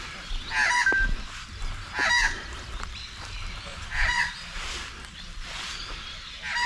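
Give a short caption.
Geese honking.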